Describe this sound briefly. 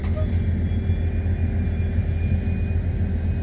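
Steady low rumble and hum of a Mugunghwa-ho diesel-hauled passenger train standing idle.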